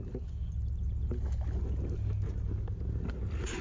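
Steady low rumble of wind on the microphone and water moving around a small fishing craft on a lake. Near the end comes a short splashy rush as a landing net is lifted out of the water.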